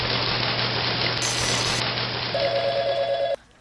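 A steady hiss-like ambience with a low hum. Near the end a telephone rings with a steady tone for about a second, then everything cuts off suddenly as the call is answered.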